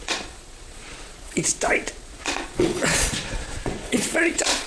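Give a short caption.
Irregular sharp clicks and knocks from a long torque wrench's ratchet and socket as a 300Tdi diesel's cylinder-head bolts are turned through 150 degrees, the wrench pulled and reset several times.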